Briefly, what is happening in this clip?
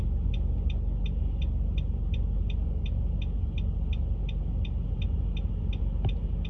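Low, steady rumble of street traffic.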